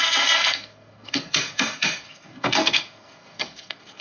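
Cordless impact driver hammering on a strut-to-knuckle bolt for under a second, then cutting off. It is followed by several short metallic clinks and clanks as the loosened bolt and the wrench are handled.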